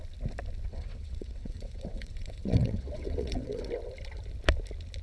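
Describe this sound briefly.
Muffled underwater sound picked up by a camera in its waterproof housing.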